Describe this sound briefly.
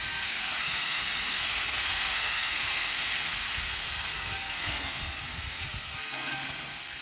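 Steam-hauled heritage passenger train pulling away: coaches rolling past on the rails with a steady hiss of steam from the locomotive.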